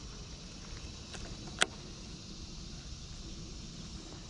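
Steady low outdoor rumble, with one sharp click a little under two seconds in.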